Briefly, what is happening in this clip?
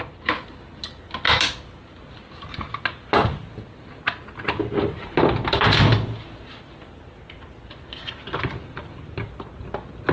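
Irregular clicks, knocks and scrapes of an airsoft light machine gun's plastic and metal receiver parts being handled and fitted together by hand.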